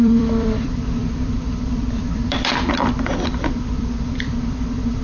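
Small hard objects clattering and rattling together for about a second, about two and a half seconds in, after a short low tone at the very start.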